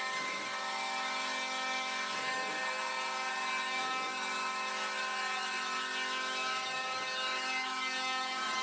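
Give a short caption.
Truck air horns held in one long, loud, steady chord.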